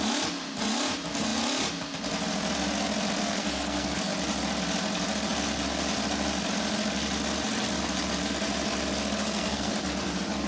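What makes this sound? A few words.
racing car engine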